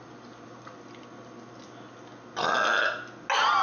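A person burps loudly about two and a half seconds in, and a second loud, voiced sound follows near the end.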